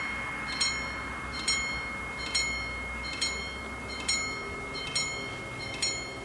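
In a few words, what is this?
crossing bell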